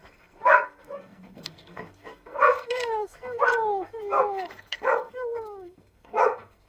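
Dogs whining at a cage grate: about eight short, downward-sliding whines in an irregular string as they press toward a hand petting them through the bars.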